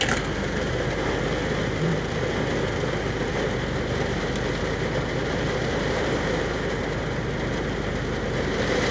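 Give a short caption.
Steady hiss of rain.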